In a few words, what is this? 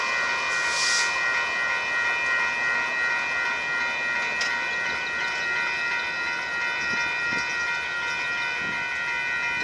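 train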